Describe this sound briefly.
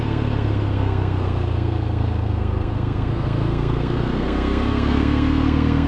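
Fantic Caballero 500's single-cylinder four-stroke engine heard on board while riding, its pitch climbing and dropping several times as the rider works the throttle and gears.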